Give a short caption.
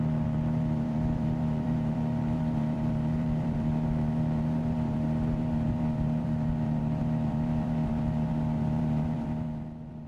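A 15-horsepower outboard motor catches just after being started on choke and runs unevenly at low revs, its pitch wandering up and down.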